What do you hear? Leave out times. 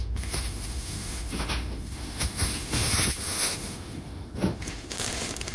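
Crinkling and rustling handling noises in short irregular bursts.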